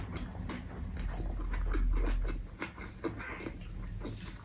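A person chewing a mouthful of soft chicken curry tortilla wrap, with a quick, irregular run of small mouth clicks. A low rumble swells about one and a half seconds in.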